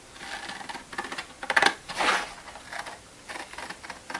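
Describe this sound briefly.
Scissors snipping through a sheet of paper in short, irregular cuts, with the paper rustling as it is turned.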